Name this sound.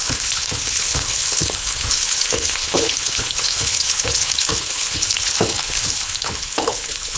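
frying food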